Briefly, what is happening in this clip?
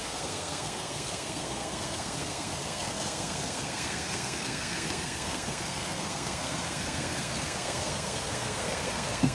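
Water rushing steadily, as from a stream or weir.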